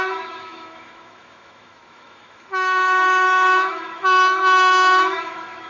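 Indian Railways electric locomotive sounding its horn: the end of one blast fades out at the start, then come two long blasts of about a second each with a short break between them.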